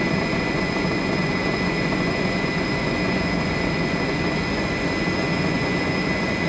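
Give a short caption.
Steady noise of the news helicopter the aerial footage is shot from: an even rush with constant high-pitched whines that never change.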